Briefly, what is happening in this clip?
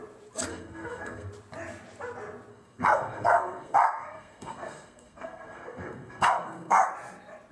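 Dogs barking in short rhythmic groups of two to four, a tune barked out by the dogs of the Volkswagen commercial on a television, heard through the TV's speaker. The Boston terrier watching may be barking along.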